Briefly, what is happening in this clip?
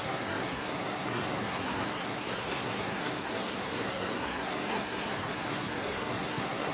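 Steady outdoor ambience: an even rushing noise like flowing water, with a constant high-pitched drone above it and no distinct events.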